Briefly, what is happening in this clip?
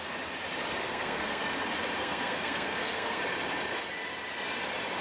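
Freight train of covered hoppers and boxcars rolling past: steel wheels clacking over rail joints on a steady rumble, with a thin wheel squeal now and then.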